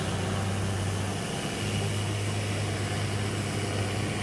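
Large Fendt farm tractor's diesel engine running steadily at low revs, a deep even hum.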